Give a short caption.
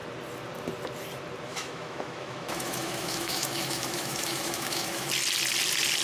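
Kitchen tap running into a sink.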